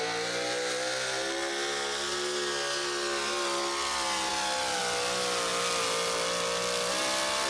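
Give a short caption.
Modified four-wheel-drive pulling truck's engine running hard under load.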